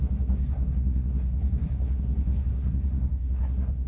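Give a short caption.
A steady low hum with a fast buzzing flutter, unbroken throughout, with a few faint rustles of cloth as a shawl is shaken out and laid on the floor.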